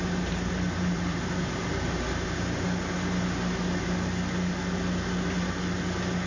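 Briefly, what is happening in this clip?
Automated people-mover train running through a tunnel.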